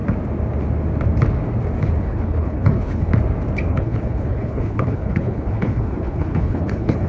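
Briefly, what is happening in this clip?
Basketball being dribbled on an outdoor hard court.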